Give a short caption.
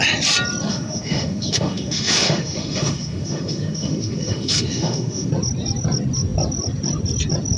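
Crickets chirping in a steady, rapid, high pulsing, with a few knocks and scrapes of a digging hoe biting into soil.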